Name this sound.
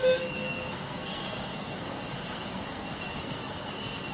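door alarm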